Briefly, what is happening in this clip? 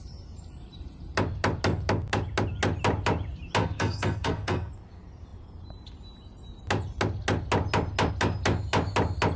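Small wooden mallet tapping wooden stakes down into sand.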